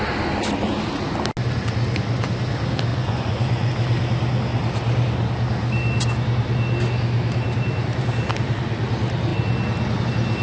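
A motor vehicle's engine running with a steady low hum, starting about one and a half seconds in. From about halfway through, faint repeated high beeps sound on and off.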